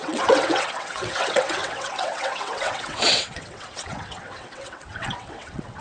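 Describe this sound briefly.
Small lake waves lapping and splashing at the water's surface in an uneven, continuous pattern of little slaps and gurgles.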